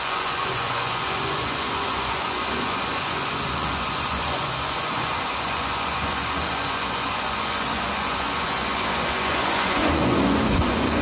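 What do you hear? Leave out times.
Power drill running continuously at a steady high whine, driving a tek screw into a steel C-purlin that is too hard for the screw to bite.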